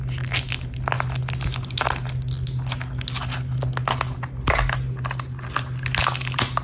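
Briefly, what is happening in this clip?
Blind-bag plastic wrapper crinkling and tearing as fingers peel it off a small plastic toy capsule, in a steady run of irregular rustles, crackles and clicks. A faint low hum sits underneath.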